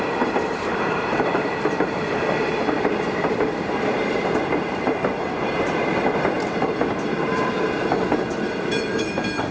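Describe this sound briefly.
Westinghouse Hybrid Bell (Gen 2) level-crossing bells ringing steadily with rapid strikes.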